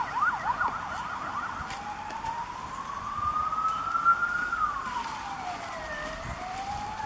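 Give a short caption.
Emergency vehicle siren.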